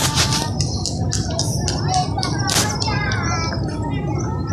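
Outdoor background noise with a quick run of sharp clicks, several a second, over the first three seconds and one more near the end, with faint distant voices.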